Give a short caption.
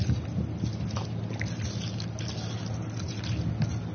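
Apple cider vinegar pouring from a bottle in a thin stream into a plastic tub, trickling and splashing onto a steel knife blade lying in the liquid, with many small irregular splashes.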